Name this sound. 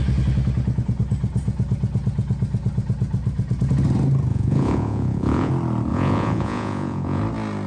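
motorcycle exhaust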